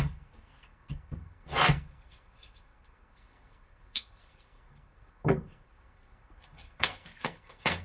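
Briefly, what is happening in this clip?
Cutting and peeling the plastic shrink-wrap off a sealed trading-card box, with sharp clicks and taps of the blade and the cardboard box being handled.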